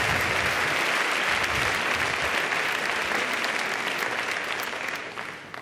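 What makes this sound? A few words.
audience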